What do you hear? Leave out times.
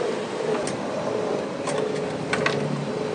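Scattered light clicks and taps of a hand tool working the screws of a car's front bumper, over a steady background hiss.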